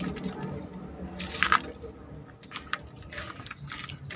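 Footsteps crunching irregularly on gravel and dry debris, the loudest crunch about one and a half seconds in.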